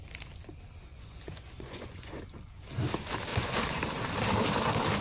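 Hand digging into the wood-shavings bedding of a cardboard bird-shipping box: a few faint rustles, then a dense crackly rustle of shavings from about three seconds in.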